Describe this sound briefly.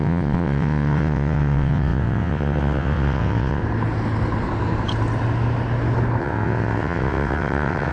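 Steady noise of road traffic heard from a moving bicycle.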